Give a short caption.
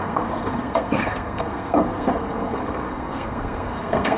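Scattered light clicks and knocks of parts being worked loose by hand under a raised car bonnet.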